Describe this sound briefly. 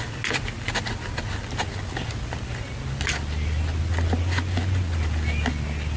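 Wooden craft stick stirring and scraping glue slime in a plastic bowl: faint scraping with a few sharp taps and clicks.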